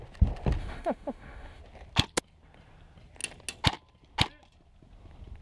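An airsoft electric rifle, the Umbrella Armory LVOA-S, firing six sharp single shots: two close together about two seconds in, then four more between three and four seconds in. Before them come two heavy thumps of running footsteps.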